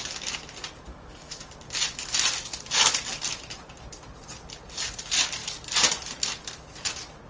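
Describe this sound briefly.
Shiny foil trading-card pack wrappers being crinkled and torn open and the cards inside handled, in irregular short bursts of rustling.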